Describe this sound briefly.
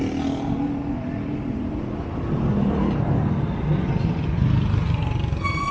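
Street traffic: motor vehicles, including a motorcycle, running and passing as a steady low rumble.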